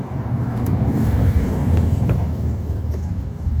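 Low engine rumble of a road vehicle, swelling over the first couple of seconds and then slowly easing off as it passes, with two light metal clicks from clips being hooked on.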